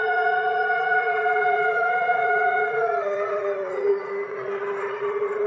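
Two wolves howling together in long, steady tones at two different pitches. The higher howl falls away with a downward slide about three seconds in, while the lower howl holds on.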